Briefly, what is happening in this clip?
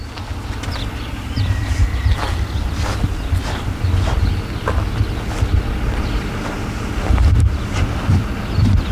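Footsteps of someone walking over grass and dirt, with wind gusting on the microphone in a deep rumble and several heavy thumps.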